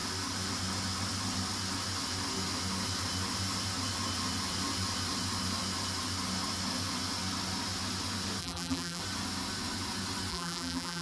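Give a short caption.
MINGDA MD-4C FDM 3D printer running a print: a steady whir of its cooling fan and stepper motors as the print head travels back and forth.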